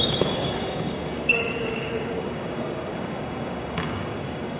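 Basketball shoes squeaking on a hardwood court, with a few ball bounces. The squeaks come in the first two seconds, with a single sharp knock about four seconds in.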